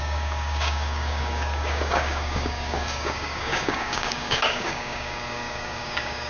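A low, steady electrical hum, with a few faint clicks and taps; the hum drops away about two-thirds of the way through.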